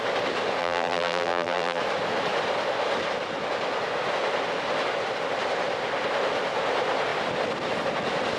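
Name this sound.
freight train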